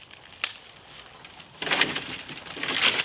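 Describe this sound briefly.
Dead branches and dry twigs rustling, crackling and snapping as deadwood is gathered and dragged through the undergrowth.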